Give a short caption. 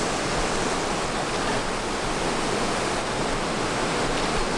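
A fast-flowing river rushing over a riffle of white water: a steady, loud wash of running water.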